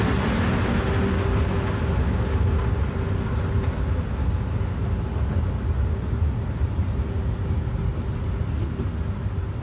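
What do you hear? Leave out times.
ČD Cargo class 365 electric locomotive passing close with a freight train. The rumble swells as it approaches and peaks as the locomotive goes by, with a steady hum and two brief high hisses. The rumble of the covered freight wagons rolling past follows and carries on.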